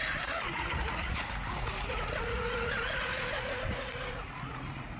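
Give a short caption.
Electric RC race boat running at speed on 4S power. Its Leopard 3660 brushless motor and 40 mm prop make a whine that rises and falls in pitch as the boat throttles and passes, over a steady rushing noise.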